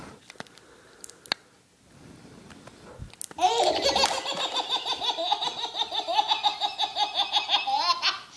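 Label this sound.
baby laughter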